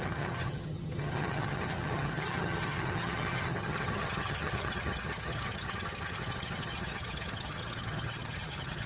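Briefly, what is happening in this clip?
Chrysler industrial 218 flathead six in a Worthington tractor running steadily on all six cylinders.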